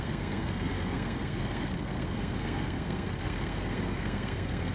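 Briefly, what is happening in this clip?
A Nanchang CJ-6's nine-cylinder radial engine and propeller droning steadily in flight, heard from a camera on the wing.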